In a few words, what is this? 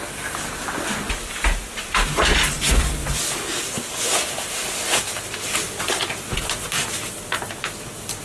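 shoes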